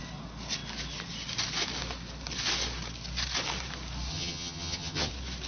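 Dry clods of brown dirt being crushed and crumbled by gloved hands: gritty, irregular crunching and crackling, with loose grains pattering down, over a faint steady low hum.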